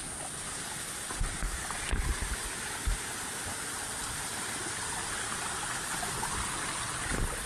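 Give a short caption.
Shallow rocky stream running steadily.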